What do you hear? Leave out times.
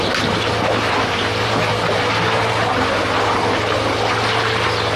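Diesel-driven arrastra ore mill running steadily: a constant hum and held drone under a rushing, water-like noise.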